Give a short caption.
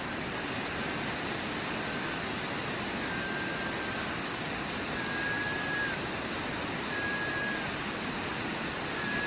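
Brooks Falls: the steady rush of water pouring over the falls.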